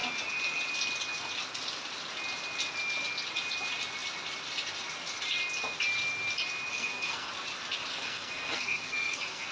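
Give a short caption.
Steady rain falling and splashing on a concrete yard, with scattered knocks and splashes of clothes being hand-washed in basins. A thin high tone comes and goes several times.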